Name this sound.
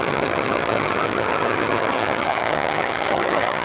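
rushing water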